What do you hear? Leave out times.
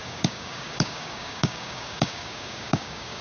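Short wooden stakes being driven into the ground by hand-held hammering.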